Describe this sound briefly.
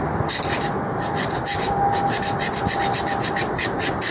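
Handling noise.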